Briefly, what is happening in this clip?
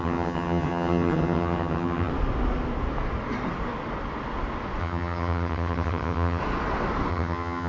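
City street traffic.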